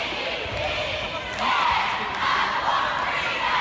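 Cheerleading squad shouting a cheer in unison over crowd noise, with a few dull thuds.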